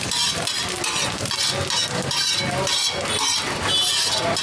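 Metal spatula scraping and knocking across a flat street-food griddle, a quick run of sharp scrapes and clinks, about two or three a second, over a steady sizzle from the hot griddle.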